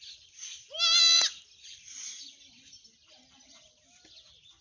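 Goat bleating: one loud, quavering bleat about a second in, over a faint high hiss, with a few much fainter calls after it.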